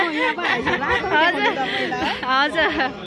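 People chattering close by, several voices overlapping.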